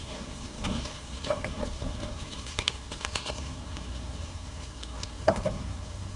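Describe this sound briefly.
Wooden chopsticks stirring fried rice in a cast-iron skillet, with a handful of light clicks and scrapes against the pan over the faint steady sizzle of the rice still frying.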